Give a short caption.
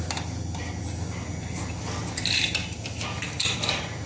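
A few light metallic clicks and scrapes as a finned cylinder barrel is worked down over the studs onto the piston of a motorcycle engine.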